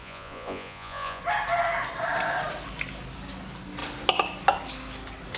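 A rooster crows once, lasting about a second and a half. A few seconds later come two sharp clinks, a spoon striking the aluminium mixing bowl.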